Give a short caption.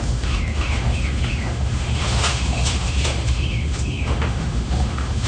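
Water from a garden hose trickling and splashing onto leafy greens in a disposable aluminium tray as they are rinsed by hand, with irregular small splashes and clicks.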